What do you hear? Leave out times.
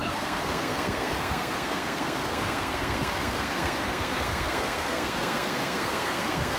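Fast-flowing river water, the River Corrib running in rapids under a stone bridge, making a steady rushing noise.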